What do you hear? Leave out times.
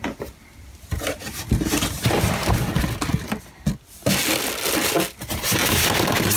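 Cardboard box and polystyrene foam packing being handled and shifted.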